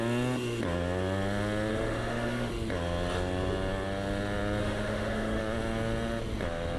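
Yamaha RX135's single-cylinder two-stroke engine, on its stock exhaust, accelerating hard through the gears. Its revs climb, then drop sharply at each upshift: about half a second in, about two and a half seconds in and near six and a half seconds in.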